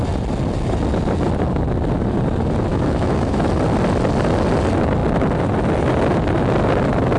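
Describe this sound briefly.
Car engine at speed on a racetrack, heard through heavy wind noise on an exterior-mounted microphone.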